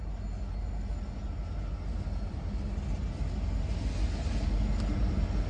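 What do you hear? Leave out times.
Several diesel freight locomotives rolling past, a steady low engine and wheel rumble that grows louder as the units come nearer.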